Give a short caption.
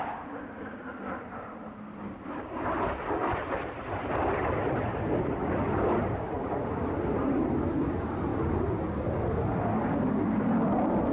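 Jet aircraft flying a display overhead.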